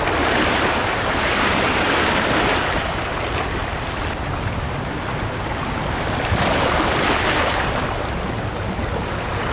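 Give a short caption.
Small Black Sea waves breaking and washing up a sandy, shelly beach.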